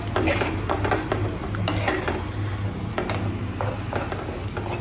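Wooden spatula stirring and scraping a thick tomato-puree and vegetable mixture around a nonstick kadhai as it fries, in many short scrapes and knocks against the pan. A steady low hum runs underneath.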